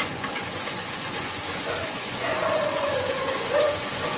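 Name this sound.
stirring pan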